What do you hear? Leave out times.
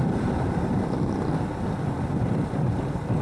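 Onboard sound of a motorcycle riding along an open road: the engine running under a steady, rumbling wind rush on the microphone.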